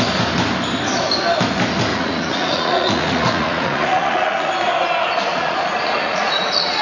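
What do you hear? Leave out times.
Live court sound of a basketball game in an echoing sports hall: the ball bouncing on the wooden floor, shoes squeaking, and players' and spectators' voices calling out.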